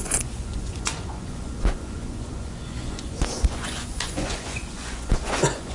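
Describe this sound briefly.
Irregular sharp clicks and knocks of small objects being handled and set down on a table, about a dozen of them, over a steady low hum.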